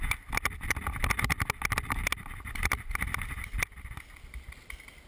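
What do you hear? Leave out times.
Rapid irregular knocking and rattling from a body-worn camera and paintball gear jolting as the player runs. It comes in two spells.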